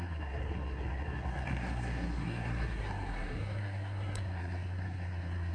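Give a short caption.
Ski-Doo Expedition LE's 1200 4-TEC four-stroke three-cylinder engine running steadily while under way.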